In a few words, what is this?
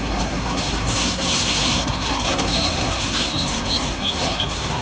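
construction machinery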